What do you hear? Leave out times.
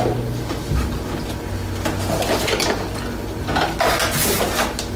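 Thin plastic jugs and containers being handled on a table: scattered light knocks and crinkling rustles, a few at a time.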